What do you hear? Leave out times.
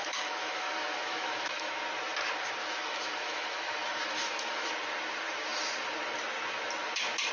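Small electric blower fan running steadily, forcing air into the wood fire of a 55-gallon drum maple sap evaporator.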